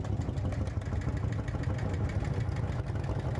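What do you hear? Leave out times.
Lanz Bulldog tractor's single-cylinder hot-bulb two-stroke engine chugging steadily as the tractor drives across ploughed ground, each firing stroke a distinct beat.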